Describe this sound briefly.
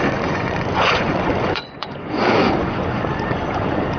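A hooked salmon splashing at the water's surface while being played on the line, in a few short splashes.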